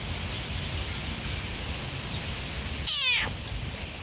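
A cat gives one short, loud meow about three seconds in, falling in pitch.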